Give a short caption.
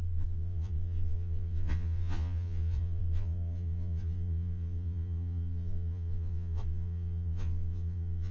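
Off-road 4x4's engine running steadily at low revs as it crawls over a rough dirt forest track, with irregular knocks and rattles from the body and suspension over the bumps.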